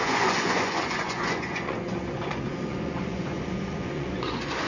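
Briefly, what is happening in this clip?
Loose scrap sheet metal clattering and scraping as an excavator grapple swings it over a hydraulic scrap baler's chamber and drops it in, with irregular metallic crashes. A steady machine hum runs underneath.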